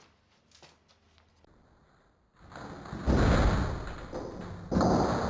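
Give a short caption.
A person crashing bodily onto a woven suitcase and the floor.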